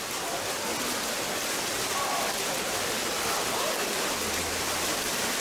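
Steady splashing and churning of pool water as water polo players swim and play.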